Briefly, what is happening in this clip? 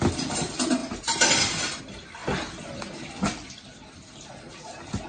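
Cardboard shipping box being handled and worked open: irregular scraping and rustling of cardboard and packing tape, with a few sharp knocks.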